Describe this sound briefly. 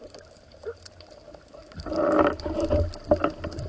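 Underwater sound picked up by a diving camera.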